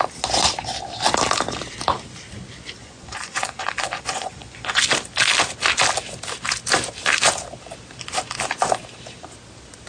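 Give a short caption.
Close-up crackling and crunching from small toys being handled and squeezed, in irregular bursts of quick clicks.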